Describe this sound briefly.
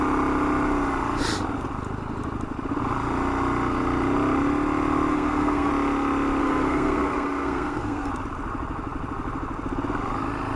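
Suzuki DR-Z400S single-cylinder four-stroke engine running while riding, its pitch rising and falling with the throttle.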